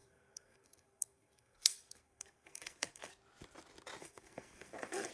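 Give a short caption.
Packing tape on a large cardboard box being cut and ripped open, in short bursts of slicing and tearing with a few sharp clicks and knocks on the cardboard.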